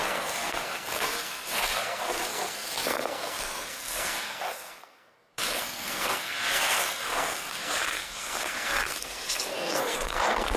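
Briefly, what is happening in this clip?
Ice skate blades scraping and gliding on ice, a rough irregular rasp.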